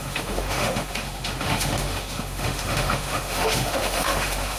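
JCB 3DX backhoe loader's diesel engine running steadily while its backhoe bucket digs into a pile of broken stone, stones knocking and scraping against the steel bucket. The clatter comes in scattered knocks, loudest around three to four seconds in.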